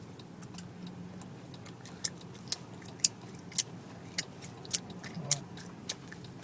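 Car turn-signal indicator clicking evenly, a little under twice a second, becoming clearer about two seconds in, over the low hum of the idling car.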